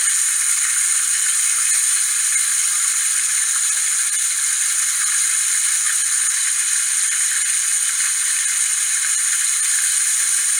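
Water rushing steadily over rocks at a waterfall, heard as an even, thin hiss with little bass.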